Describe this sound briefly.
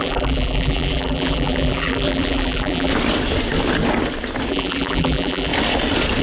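Mountain bike riding down a narrow, stony singletrack: tyres rolling and crunching over loose rock and gravel, with the bike rattling and knocking over bumps throughout.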